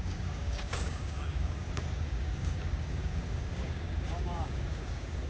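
A basketball in play on an outdoor court: a few sharp knocks, the strongest about half a second in, over a steady low background rumble.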